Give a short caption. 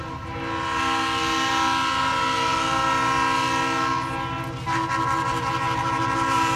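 Diesel locomotive's multi-chime air horn sounding a chord in several long blasts with short breaks between them. The locomotive's engine rumbles low underneath.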